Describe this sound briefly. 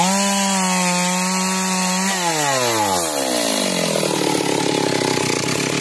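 Two-stroke Stihl chainsaw revving up and cutting through a log at full throttle, the engine note wavering under the load of the cut.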